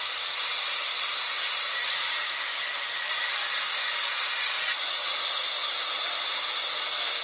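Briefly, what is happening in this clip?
Band saw running and ripping planks lengthwise: a steady, loud noise of the blade cutting through wood.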